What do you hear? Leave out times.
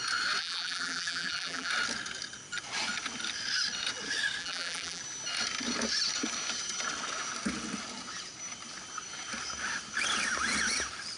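Electric scale RC crawler trucks' motors and gearboxes whirring and clicking in uneven spurts as the trucks crawl over tree roots and dry leaves.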